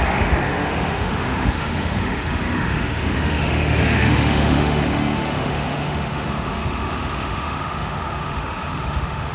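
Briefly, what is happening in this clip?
Road traffic: a steady rumble with several vehicles passing one after another, each swelling and fading.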